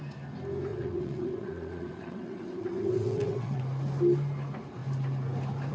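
Car engine running under way, heard from inside the cabin, getting louder about three seconds in, with a short loud blip a little over four seconds in.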